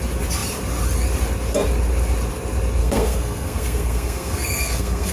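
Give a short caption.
Sirloin steak pieces sizzling steadily in oil in a stainless steel skillet, with three sharp knocks.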